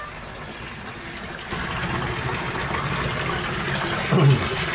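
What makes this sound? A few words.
running water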